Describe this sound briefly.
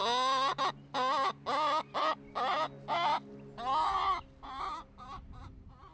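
Domestic hen cackling: a quick run of a dozen or so pitched calls, the first few long and loud.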